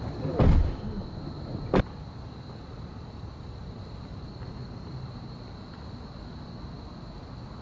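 A car door shuts with a heavy thud, and about a second and a half later comes a shorter, sharper knock. Crickets keep up a steady high trill behind it.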